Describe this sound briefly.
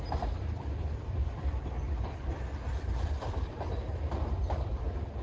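Freight train of covered hopper cars and a tank car rolling past at steady speed: a continuous low rumble with wheels clicking over rail joints, and a few brief squeaks of wheel on rail.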